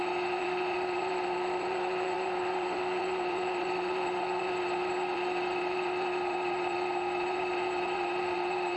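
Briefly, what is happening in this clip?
X-UAV Talon's electric motor and pusher propeller running at a steady throttle in flight: a constant high whine that holds one pitch, with a rushing noise beneath it.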